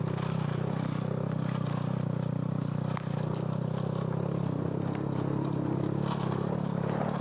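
Motorcycle engine running steadily as the bike climbs a rough, rocky dirt track, with a few faint clicks and knocks from the bumpy ride.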